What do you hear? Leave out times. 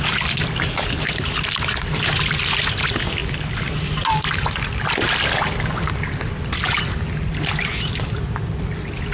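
Shallow muddy water splashing, sloshing and trickling as someone wades barefoot and scoops and pours water with a small steel bowl, with irregular splashes.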